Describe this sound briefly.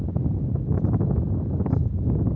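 Wind buffeting the microphone, a loud low rumble that gusts, with scattered short scuffs above it.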